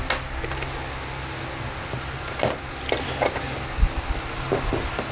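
Light clicks and knocks of small metal parts being handled and set down on a workbench, a handful of them, the sharpest about halfway through, over a steady low hum.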